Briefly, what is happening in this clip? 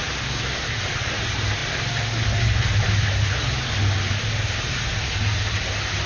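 A steady, even hiss like rain or running water, with irregular low rumbles from the phone being carried and handled.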